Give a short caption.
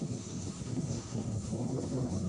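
Gravity-feed air spray gun hissing steadily as it sprays paint onto furniture, with a low rumble underneath. The sound starts abruptly.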